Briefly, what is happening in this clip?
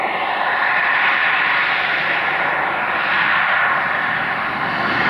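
Two 060-DA (LDE2100) diesel-electric locomotives with Sulzer engines, heading a freight train, running as a steady engine drone that grows louder as the train approaches.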